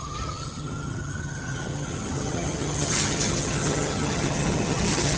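New York City subway train accelerating: an electric traction-motor whine rising in pitch over the first two seconds, over a rumble of wheels on the track that grows steadily louder. A short high hiss comes about three seconds in.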